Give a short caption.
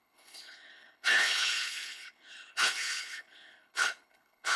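A woman's loud breathy exhalations after a gulp of beer: three long ones.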